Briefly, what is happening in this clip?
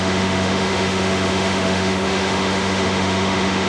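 Motorboat engine running steadily at a constant pitch, with no change in speed.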